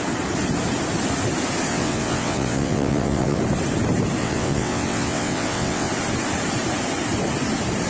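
Muddy floodwater and debris rushing down a street in a flash flood, a loud, steady rush of water with no let-up.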